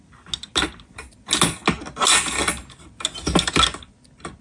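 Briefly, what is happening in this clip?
Wire grille door of a plastic pet carrier rattling and clicking as a hand handles it, in several bursts of short metallic clatter.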